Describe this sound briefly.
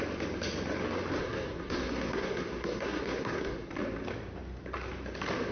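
Red rubber ball slammed and bouncing repeatedly on the hard floor of a large hall, each bounce echoing, with footsteps between.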